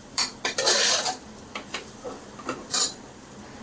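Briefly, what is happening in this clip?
A metal spoon stirring and scraping masala in a pressure cooker, with irregular sharp clanks of metal on the pot.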